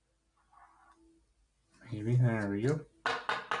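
A brief, unworded murmur from a man, then four quick, sharp knocks of a rigid plastic card top loader tapped against the table.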